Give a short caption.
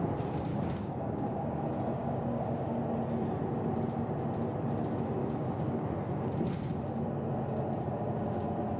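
Interior ride noise of a Mercedes-Benz Citaro O530G articulated city bus under way: the engine and drivetrain running with steady road and tyre noise.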